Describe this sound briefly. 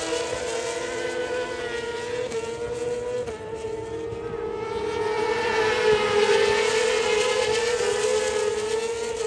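World Superbike racing motorcycles passing at high revs, several engines screaming together.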